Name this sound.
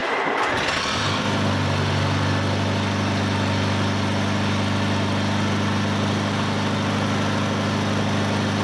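tractor engine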